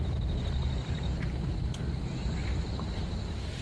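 Outdoor ambience: an insect gives a rapid high-pitched pulsing trill for about the first second, over a steady low rumble, with a few faint clicks scattered through.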